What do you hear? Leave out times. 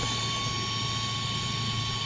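Chemical Guys DetailVac corded handheld vacuum cleaner running steadily, its hose and crevice tool drawn over car floor carpet: an even motor drone with a steady high whine, and a few faint ticks as debris is sucked up.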